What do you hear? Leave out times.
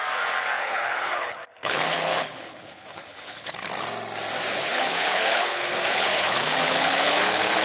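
A Ford Ranger drag truck's supercharged small-block Chevy V8 (8-71 blower) revving and running hard at full throttle down the drag strip.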